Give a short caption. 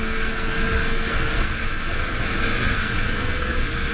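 Wind noise and road rumble on the onboard microphone of a solar race car at speed.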